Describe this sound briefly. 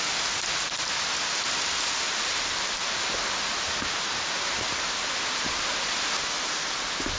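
Steady rain-like hiss of falling and splashing water in a cave.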